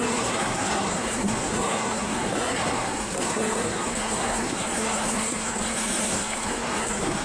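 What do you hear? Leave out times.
Rustling and crinkling of an insulated delivery bag's foil-lined lining and polyester fabric as hands fit and adjust its inner panels, with a few sharper crackles.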